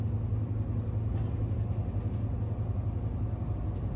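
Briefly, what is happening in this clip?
Scania OmniCity diesel bus heard from inside the passenger saloon, running along with a steady low engine drone and a thin drivetrain whine.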